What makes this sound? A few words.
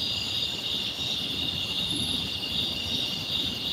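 cricket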